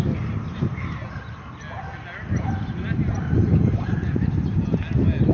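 Dogs barking and yipping at a distance, with people's voices in the background, over a steady low rumble.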